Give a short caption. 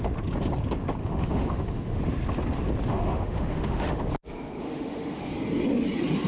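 Mountain bike rolling at speed.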